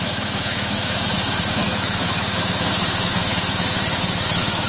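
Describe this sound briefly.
Crop Doctor multicrop thresher shelling maize cobs, belt-driven by a small stationary engine running steadily, with a constant hissing rattle over the engine's note.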